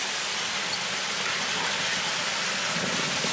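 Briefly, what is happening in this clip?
Pumpkin pieces sizzling in a pan of hot oil with onion and spice pastes, stirred as they fry.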